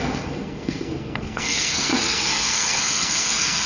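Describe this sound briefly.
Semi-automatic box tape-wrapping machine running: a few light clicks.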